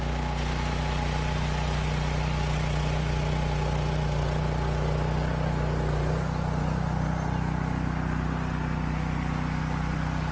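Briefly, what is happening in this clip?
Red rear-tine garden tiller's small gasoline engine running steadily under load as the tines churn sand into clay soil.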